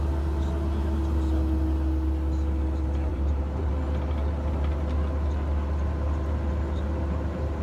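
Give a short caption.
Bobcat mini excavator's diesel engine running steadily, heard close up from the operator's seat.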